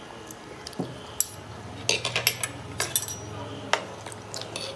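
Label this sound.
cutlery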